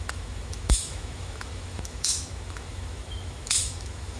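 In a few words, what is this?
click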